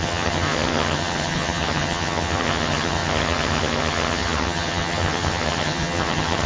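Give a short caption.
Mountain stream water running over rocks and spilling down a small waterfall, a steady rushing.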